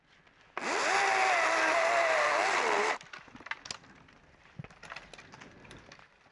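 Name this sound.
chainsaw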